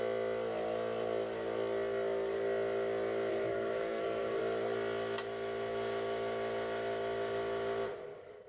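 Benchtop scroll saw running steadily, its motor humming as the blade cuts through 5 mm plywood; it is switched off near the end and quickly runs down.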